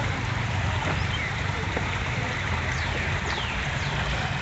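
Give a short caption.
Steady rush of running water from a garden waterfall and ponds, with a few faint, short falling chirps over it.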